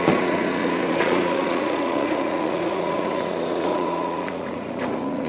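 A steady motor hum at a constant pitch, over a light hiss with a few faint clicks.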